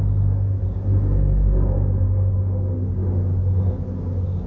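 Helicopter nearby: a steady low rotor rumble.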